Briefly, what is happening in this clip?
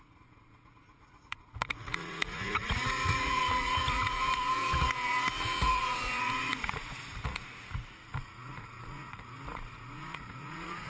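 Snowmobile engine revving up and down repeatedly while riding through snow, with frequent knocks and clatter from the ride.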